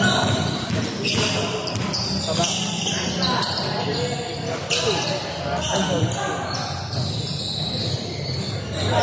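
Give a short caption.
Basketball game in a large, echoing gym: a ball bouncing on a wooden court as it is dribbled, with players' shoes on the floor and voices calling out throughout.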